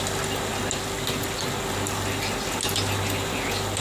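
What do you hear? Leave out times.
Scattered hailstones ticking sharply against a hard surface, a dozen or so irregular hits, over a steady hiss and a faint low hum.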